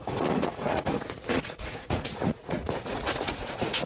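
Bubble wrap and plastic packaging crinkling and rustling as it is handled and pulled at, in a run of irregular crackles.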